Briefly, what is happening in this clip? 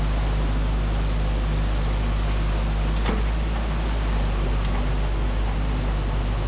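Heavy rushing of water released through the opened beaver dam, a steady torrent, over the constant hum of an excavator's diesel engine.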